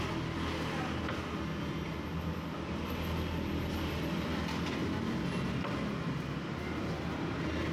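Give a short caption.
A steady low mechanical hum.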